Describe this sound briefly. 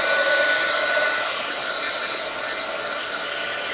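A handheld blow dryer running steadily with an even airy rush and a faint high whine, drying wet acrylic paint and sprinkled water dots on a journal page.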